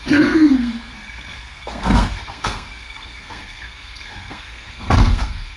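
Two loud, sudden thuds about three seconds apart, like a door or cupboard being shut, with a fainter click between them. About half a second in there is a short, low, falling voice-like sound.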